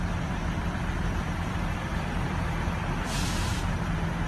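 Steady low hum of an idling engine, with a short hiss of released air about three and a half seconds in.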